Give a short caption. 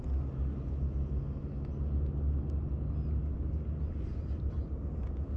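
Steady low rumble of outdoor background noise.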